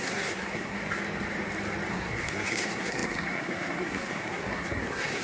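Steady room hum and hiss, with a few faint rustles of a plastic bag and cardboard food boxes being handled.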